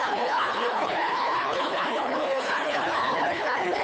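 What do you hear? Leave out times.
Crowd of schoolchildren talking and calling out all at once, many overlapping voices at a steady loud level.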